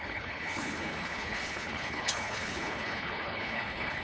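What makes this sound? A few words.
background noise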